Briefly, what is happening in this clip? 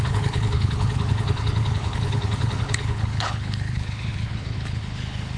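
KTNS Caferacer 250 motorcycle engine and exhaust.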